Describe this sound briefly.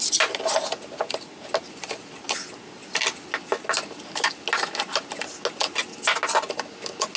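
Scattered clicks and knocks of wooden parts being handled on a workbench.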